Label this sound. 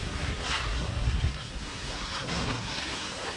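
wind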